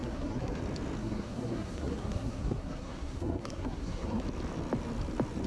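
Wind buffeting the microphone and tyre rumble from a mountain bike riding a trail, a steady rushing noise, with a few sharp clicks and rattles from the bike near the end.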